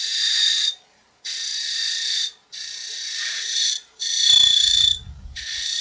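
Turning tool cutting the thin rim of a spinning aspen goblet on a wood lathe, making a high squealing tone in about five passes of a second or so each, with short gaps between cuts. The squealing is a sign of the wood getting thin at the rim.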